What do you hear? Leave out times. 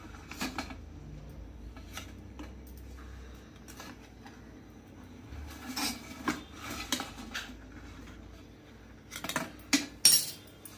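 A metal spoon scraping and clinking against a stainless-steel idli plate as steamed idlis are prised out of the moulds. The clinks come in small clusters.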